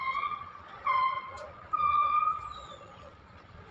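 An animal calling: three drawn-out, pitched calls about a second apart, each bending slightly in pitch, the third the longest.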